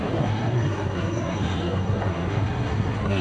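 Loud, steady rumble of engine traffic with a constant low hum underneath. A brief high-pitched tone sounds near the end.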